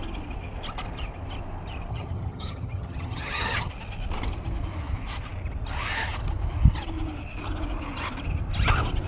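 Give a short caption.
A Traxxas Stampede 2WD RC truck with a brushless motor driving on concrete.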